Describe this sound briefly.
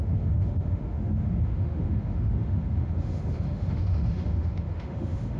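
Distant thunder from a supercell under nearly nonstop lightning, a low rolling rumble with slow swells.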